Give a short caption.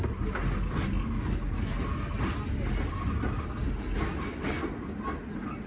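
R46 New York City subway car running at speed through a tunnel.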